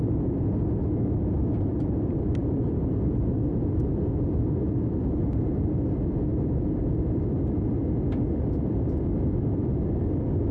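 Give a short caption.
Steady engine and airflow noise of an Airbus A319 in flight, heard from inside the passenger cabin during the landing approach.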